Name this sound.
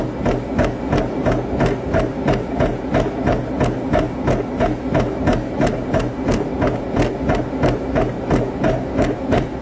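treadmill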